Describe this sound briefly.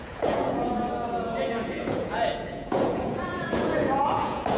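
Soft tennis rally.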